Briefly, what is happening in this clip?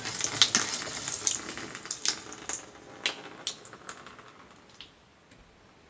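A thin stream of water splashing and trickling onto a metal baking tray, pushed out of a plastic bottle dispenser by air pressure from a hand tyre pump.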